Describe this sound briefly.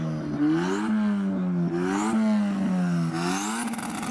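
A car engine revved over and over.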